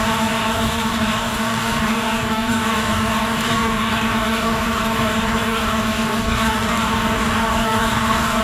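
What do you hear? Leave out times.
Hubsan H109S X4 quadcopter's motors and propellers spinning at a steady speed, a loud constant-pitch hum heard through its onboard camera. The pitch wavers slightly a few times.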